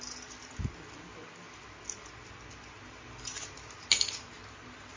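Small metal hand tools being handled, with light clinks and rattles: a dull knock about a second in, and a sharp metallic click about four seconds in.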